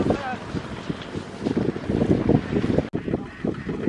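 Kubota ZT155 power tiller's single-cylinder diesel engine running in a rough, rapid chug, with wind on the microphone and voices. The sound breaks off for an instant about three seconds in, then resumes.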